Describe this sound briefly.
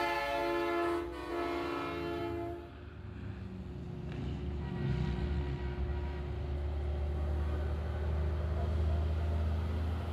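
Semi-truck air horns blowing three blasts.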